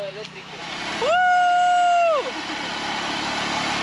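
A person's long, held "woo" cry, gliding up at the start and falling away at the end, followed by the steady engine and wind noise of riding on a small motorcycle.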